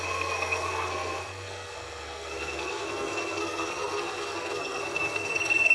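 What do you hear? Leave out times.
Workshop machine running with a steady high-pitched whine over a lower steady hum.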